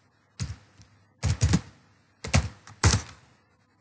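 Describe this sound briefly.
Computer keyboard keystrokes.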